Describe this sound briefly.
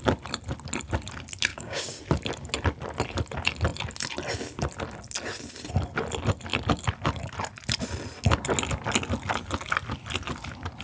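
Close-miked wet chewing and mouth sounds of a person eating sauce-coated noodles: a dense, irregular run of small sticky clicks.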